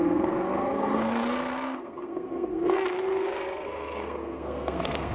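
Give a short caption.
Supercharged 2015 Ford Mustang GT's 5.0 V8 accelerating hard away.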